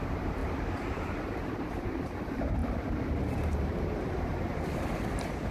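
Steady rumble of traffic on a main road, with one vehicle's engine note faintly standing out around the middle.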